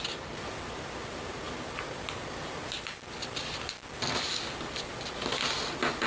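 A sheet of paper being folded and creased by hand on a wooden tabletop: scattered soft crinkles and clicks, with a short run of rustling near the end.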